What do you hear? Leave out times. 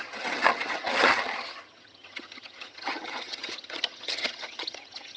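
Stiff palmyra palm leaves rustling and crackling as they are folded and bound into a parcel by hand.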